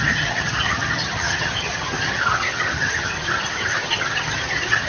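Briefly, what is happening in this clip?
Steady heavy rain falling, a dense even patter of drops.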